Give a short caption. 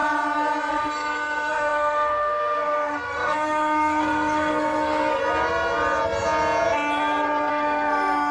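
Several plastic vuvuzela-style horns blown in long steady notes at different pitches, over a shouting crowd.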